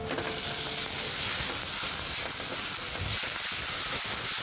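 Chopped vegetables (carrot, beans, cauliflower) tipped into hot oil in a non-stick kadai, sizzling suddenly about a quarter second in and frying steadily as they are stirred with a wooden spatula, their water cooking off.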